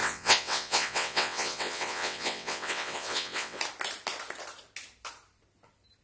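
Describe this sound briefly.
Audience applauding.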